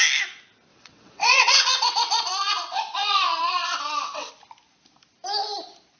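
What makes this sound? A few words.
baby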